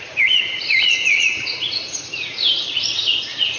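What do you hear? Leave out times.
A dense chorus of birds chirping and singing.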